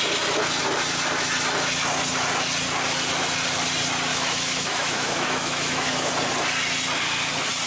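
Pressure washer spraying water into a car's engine bay, a steady loud hiss, with a steady low engine hum beneath it.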